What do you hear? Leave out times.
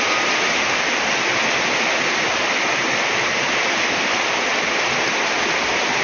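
Rain falling steadily, an even hiss that holds unchanged throughout.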